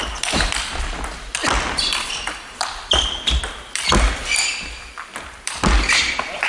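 Table tennis ball struck by bats and bouncing on the table in quick, irregular clicks through a rally, with a few short high squeaks in between. The sound stops abruptly near the end.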